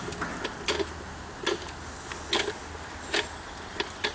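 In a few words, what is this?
hand winch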